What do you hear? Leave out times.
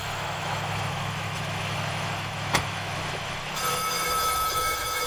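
Payphone ringing in two rings.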